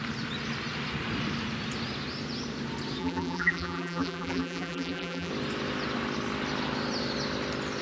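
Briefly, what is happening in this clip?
Low, steady drone of a passing RORO cargo ship's engine carried across the water, under an outdoor hiss. A bird calls a few times over it.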